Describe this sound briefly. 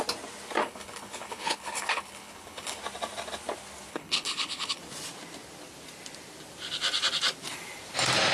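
Scattered light clicks and knocks of tools being handled.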